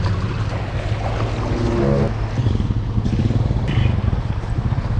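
Steady low rumble of a vehicle driving over rough ground.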